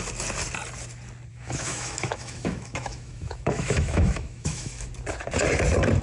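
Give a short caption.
Honeycomb kraft paper packing and a cardboard box rustling and crinkling as they are handled.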